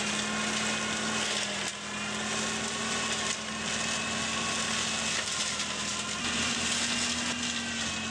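Tractor-mounted Sauerburger Wiesel flail mower running under load on a grassy bank: a steady mechanical hum from the tractor engine and spinning flail rotor over a hiss of cut grass and soil. The hum steps up slightly in pitch about six and a half seconds in.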